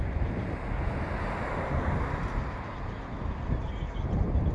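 Wind buffeting a GoPro's microphone on a moving bicycle, a loud fluttering rumble. A rushing hiss swells and fades between about one and three seconds in.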